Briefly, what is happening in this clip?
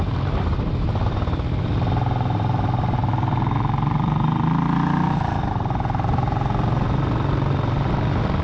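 Motorcycle engine running on the move, with wind rushing over the microphone.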